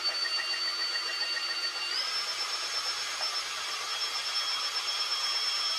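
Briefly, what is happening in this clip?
Cordless drill driving a Malco TurboShear attachment through sheet metal.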